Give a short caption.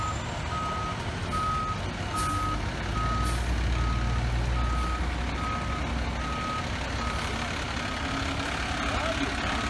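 Fire truck's back-up alarm beeping steadily over its diesel engine running as the tower ladder reverses.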